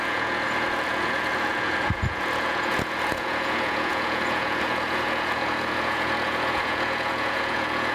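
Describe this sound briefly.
Vertical milling machine running, its 1/4-inch end mill feeding down into a clamped metal plate to cut clearance for a cap screw head: a steady motor and spindle hum with cutting noise.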